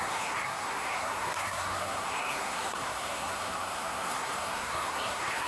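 Steady outdoor background hiss with faint, brief bird chirps now and then, and two small sharp clicks.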